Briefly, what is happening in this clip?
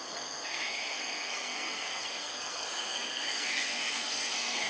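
Steady high-pitched insect chorus.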